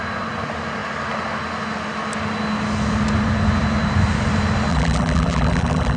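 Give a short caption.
A Norfolk Southern GE C44-9W and EMD SD70M-2, both 16-cylinder diesel-electric locomotives, running under power as they pull a gondola freight past, growing steadily louder as they approach.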